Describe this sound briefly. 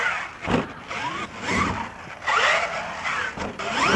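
Radio-controlled monster truck's electric motor whining up and down in pitch as the throttle is worked, with tyres spinning and throwing dirt, in repeated surges with short lulls between.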